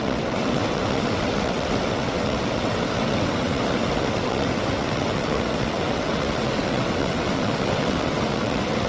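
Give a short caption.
Water pouring over a low dam and rushing across a rocky riverbed: a steady, even rush with no change.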